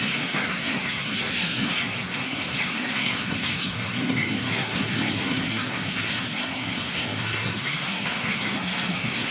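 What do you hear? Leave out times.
Steady rushing and splashing of water circulating in a fish tank, an even unbroken wash of water noise.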